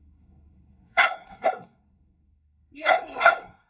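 Small long-haired dog barking: two high-pitched double barks, the first about a second in and the second about three seconds in.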